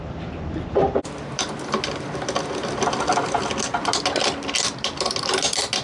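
Rapid metallic clicking and rattling of a hand tool working among the steel gears and aluminium case of a Honda Prelude manual transmission. A single knock about a second in, then fast clicks that grow louder and busier toward the end.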